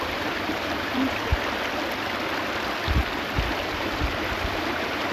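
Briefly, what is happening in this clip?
Shallow mountain stream running over stones, with occasional low thumps.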